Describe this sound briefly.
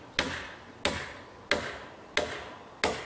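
A hammer pounding on the round-log beams of a timber frame.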